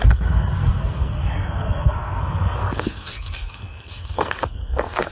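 A trigger spray bottle spritzing waterless car wash onto car paint, in several short bursts near the end, among towel rubbing on the paint and footsteps on gravel.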